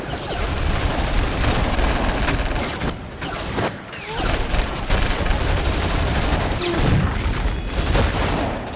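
A sustained barrage of gunfire from many handguns at once, the shots overlapping densely. It thins briefly twice, about three and three and a half seconds in, then dies away near the end.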